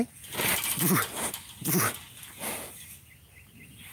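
Tiger chuffing at close range: three short, breathy, snort-like puffs in the first two seconds, a friendly greeting call.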